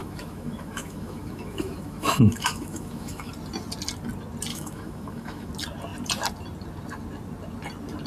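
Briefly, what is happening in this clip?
Close-miked eating sounds: chewing of pork and rice eaten by hand, with many scattered light clicks of bones and dishes on a glass-topped table.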